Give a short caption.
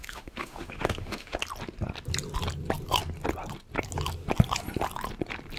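Close-miked open-mouth chewing and lip smacking while biting into and tearing baked chicken leg meat, a dense irregular stream of clicks and smacks.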